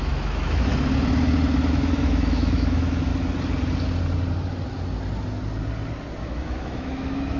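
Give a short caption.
Buses and cars passing on a busy city road: engines run with a constant low rumble.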